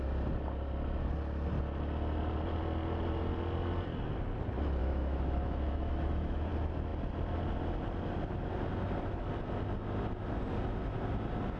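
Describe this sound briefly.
Honda XR250 Baja's single-cylinder four-stroke engine running under way, its pitch climbing again and again as it pulls through the gears, over a heavy wind rumble on the microphone.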